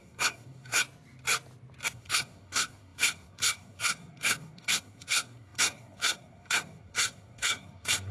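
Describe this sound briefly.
Steel teeth of an old crosscut saw being filed by hand, sharpening the saw.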